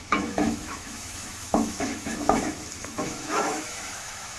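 Chopped onion, garlic and ginger sizzling in butter and oil in a kadai while a spatula stirs them, scraping and knocking against the pan several times.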